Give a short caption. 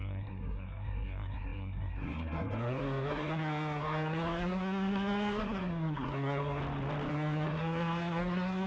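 Competition car's small-capacity engine (up to 1400 cc class), heard from inside the cockpit.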